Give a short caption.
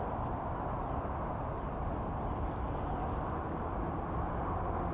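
Steady low outdoor rumble with no distinct event, and a faint steady high-pitched whine above it.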